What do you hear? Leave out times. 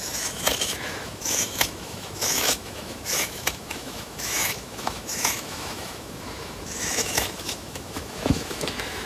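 Large fabric shears snipping through the seam allowance of a bag's fabric lining, trimming it down.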